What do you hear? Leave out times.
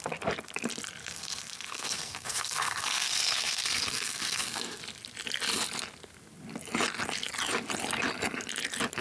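Close-miked crunching and chewing of a deep-fried, breadcrumb-coated cheese roll pork cutlet, the crisp crust crackling with each bite.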